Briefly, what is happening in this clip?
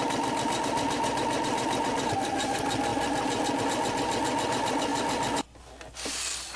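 Electric sewing machine running at a steady speed with a rapid, even stitching rhythm, basting outer fabric onto sew-in foam.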